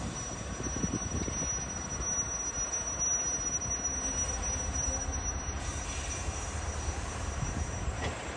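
TasRail TR-class diesel-electric locomotives running slowly as they haul a train, with a steady low engine rumble and a thin, steady high-pitched squeal that stops about seven and a half seconds in. Wind buffets the microphone near the end.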